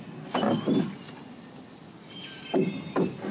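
A long wooden stick held crosswise in a dog's mouth knocking against the wooden railings of a footbridge: a hollow knock about half a second in, then three more in quick succession near the end.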